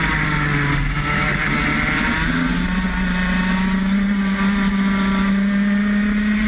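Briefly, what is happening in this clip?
IAME X30 125cc two-stroke kart engine at racing speed.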